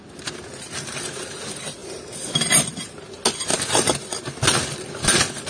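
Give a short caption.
A hand hammer striking ore-bearing rock: irregular sharp metallic clinks, in two busy runs with a pause in between.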